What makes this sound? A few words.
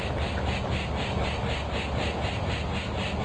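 insects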